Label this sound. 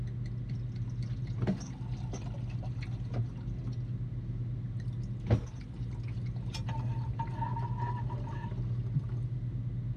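liquid pouring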